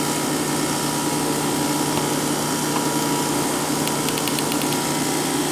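Sony AV-3400 reel-to-reel video recorder running in record, its spinning head drum and tape transport giving a steady hum with hiss. About three and a half seconds in comes a brief run of faint rapid ticks.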